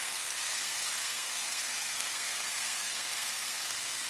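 Rice sizzling steadily as it fries in hot oil in a pan, the grains toasting to golden brown.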